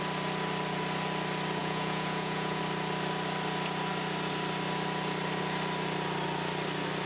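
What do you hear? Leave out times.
Portable metal-roofing roll forming machine running with a steady hum.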